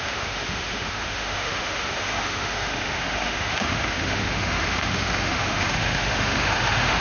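Pickup truck's engine running as it drives slowly closer, growing steadily louder. There is a single sharp click about four seconds in.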